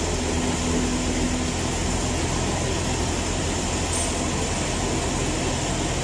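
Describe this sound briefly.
Steady low mechanical hum of machinery running, unchanging, with a faint higher tone that comes and goes.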